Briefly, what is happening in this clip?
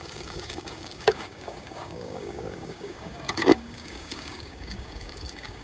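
Lamb-head broth bubbling at the boil in a large metal pot while a perforated metal skimmer scoops out the boiled heads and feet, sloshing liquid and knocking sharply against the pot several times.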